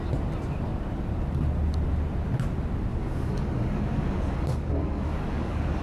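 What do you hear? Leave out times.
Steady low outdoor rumble, like distant traffic.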